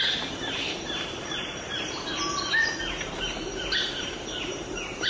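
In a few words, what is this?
birds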